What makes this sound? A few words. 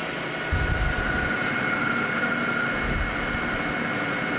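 metal lathe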